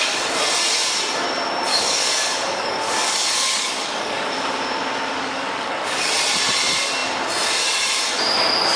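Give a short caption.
Steady loud mechanical noise, with high-pitched squealing tones that come and go.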